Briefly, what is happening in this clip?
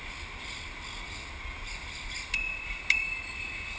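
Wind rumble and rolling noise on a camera riding on a moving bicycle.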